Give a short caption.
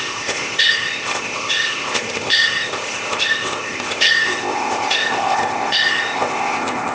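N scale model train running.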